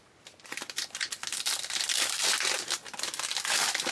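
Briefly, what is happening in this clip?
Foil trading-card pack wrapper crinkling and tearing as it is opened by hand.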